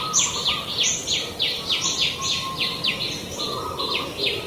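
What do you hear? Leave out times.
Outdoor natural ambience: a rapid, even pulsing insect chorus runs throughout, with birds calling and chirping over it.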